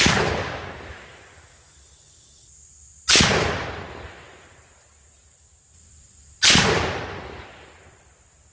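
Three shots from a Marlin 336C lever-action rifle in .35 Remington, about three seconds apart, each sharp report trailing off in a long echo.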